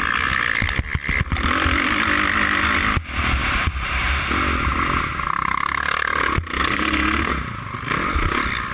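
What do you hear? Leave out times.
Honda CRF450 dirt bike's single-cylinder four-stroke engine revving up and down through the gears, heard from the rider's helmet with rushing wind. A few sharp knocks cut in along the way.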